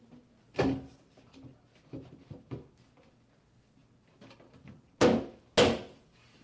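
Wooden knocks as a plywood cabinet bottom is worked down into its slots in the cabinet box: a thump about half a second in, two light taps, then two loud knocks about half a second apart near the end, the loudest of all.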